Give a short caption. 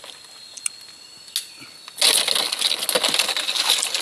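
Handling noise among rocks and dry leaves: a few sharp knocks and clicks.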